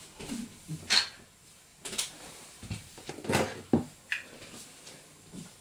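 Airsoft pistol magazines being picked up off a wooden desktop and handled, giving a series of separate clacks and knocks of hard objects against the wood and each other.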